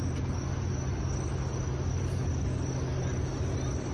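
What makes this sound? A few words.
engine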